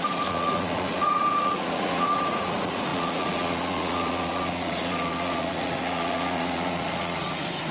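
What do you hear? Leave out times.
1999 Mack RD688S tractor's diesel engine running as the truck backs up.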